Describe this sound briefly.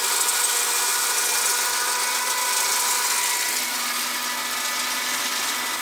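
Tractor engine and Hayes 2.4 m flail mower running steadily under load, cutting thick wetland grass, with a steady whine over the machine noise.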